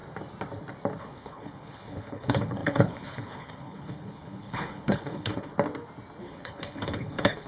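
Cast-iron gears and lever linkage of a vintage hand-operated wooden-tub washing machine clicking and clunking irregularly as the mechanism is moved, with a few louder knocks, the loudest about two and a half seconds in.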